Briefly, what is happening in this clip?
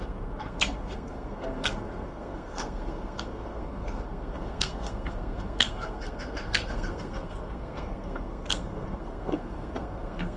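A person chewing a mouthful of rice close to the microphone, with frequent sharp wet mouth clicks and smacks, over a steady low hum.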